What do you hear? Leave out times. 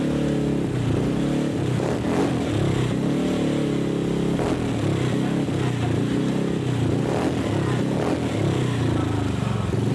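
Vespa Sprint 150 scooter's single-cylinder four-stroke engine, freshly bored up with an oversize piston, running on a replacement fuel injector.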